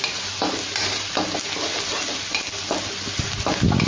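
Chopped onions sizzling as they fry in hot oil in a heavy-bottomed kadhai, with a spatula scraping and clicking against the pan as they are stirred. A louder knock comes near the end.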